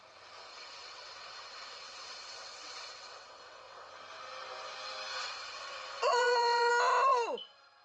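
A man's loud, wordless excited yell, held steady for over a second and falling in pitch as it ends, about five and a half seconds in. Before it there is only a faint, even noise from a movie trailer's soundtrack.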